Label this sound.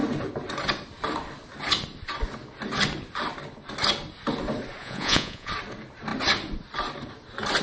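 hand plane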